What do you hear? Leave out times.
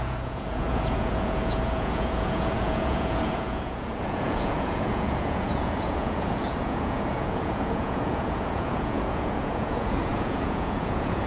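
Outdoor waterfront ambience: a steady low engine hum.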